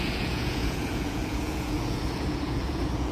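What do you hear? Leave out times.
Marcopolo New G7 coach pulling away.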